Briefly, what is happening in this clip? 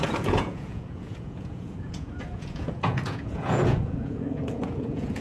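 Scattered knocks and crinkling rustles of brown paper weed barrier being handled and laid out, over a steady low hum.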